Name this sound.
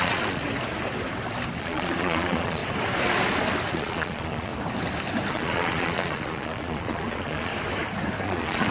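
wind and water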